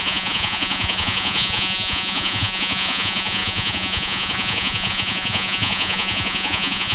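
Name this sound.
band saw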